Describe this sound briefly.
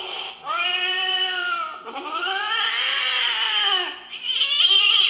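Store-bought screaming black cat Halloween decoration playing recorded cat yowls: a string of about six long, wavering yowls, each rising and falling in pitch.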